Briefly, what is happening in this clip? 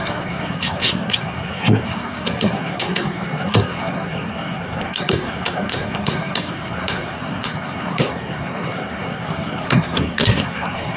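Scattered light metallic clicks and taps, irregular in timing, as tools and fingers work at a hardened steel snap ring on the shaft and gear set of a New Process 242 transfer case. A faint steady hum runs underneath.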